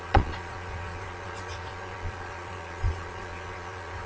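Steady electrical hum on an open microphone. One sharp knock comes about half a second in, and two softer thumps follow later.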